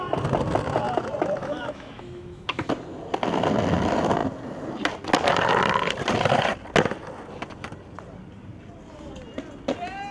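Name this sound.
skateboard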